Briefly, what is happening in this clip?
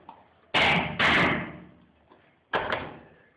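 Hammer blows on a metal pull bar, knocking laminate floorboards tight against each other at the wall.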